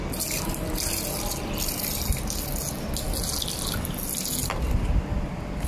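Hand-held water sprayer misting a wire birdcage with lovebirds inside, in about six short hissing spurts over the first four and a half seconds. A sharp click and a few low knocks follow near the end.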